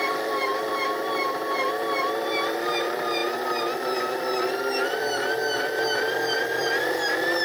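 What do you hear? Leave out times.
Military starter/generator motor running unloaded on a Kelly SepEx controller, giving off a whine.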